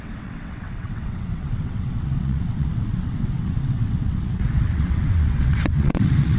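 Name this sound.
wind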